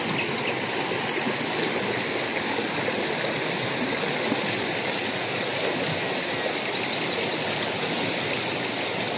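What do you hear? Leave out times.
Shallow rocky stream running over stones and small riffles: a steady, even rush of water.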